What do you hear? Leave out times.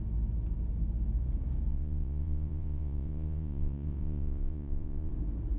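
A car driving along a road, heard from inside the cabin: a steady low rumble of road and engine noise.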